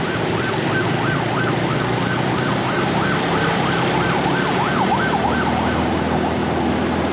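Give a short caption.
Motorbike engine and city traffic noise while riding.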